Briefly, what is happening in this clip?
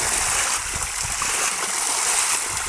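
Muddy water splashing and pouring as buckets bail water and mud in a drained pond, with an uneven low rumble underneath.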